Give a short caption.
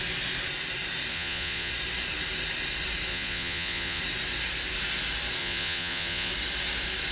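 Steady machine-shop running noise from a CNC milling machine: a hiss over a low hum with a few steady tones.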